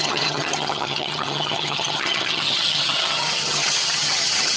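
A green-pea masala puri deep-frying in hot oil in a black iron kadhai: a steady sizzling crackle of bubbling oil, with a few sharper pops.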